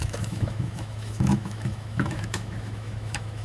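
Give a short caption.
Irregular light clicks and taps of a plastic Transformers Dinobot figure being handled, its plastic parts knocking and clicking under the fingers, over a steady low hum.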